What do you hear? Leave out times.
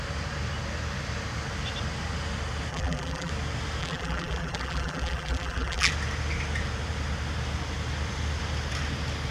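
Steady road traffic noise from a wet city street below, a continuous hiss of tyres and engines with a low rumble under it.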